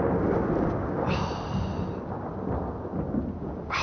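A low, thunder-like rumble fading away, with a brief high ringing tone about a second in and a short sharp sound at the very end.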